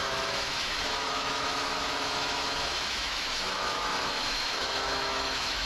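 Diesel locomotives running as they pull a freight train through a rail yard, a steady engine sound with shifting pitches.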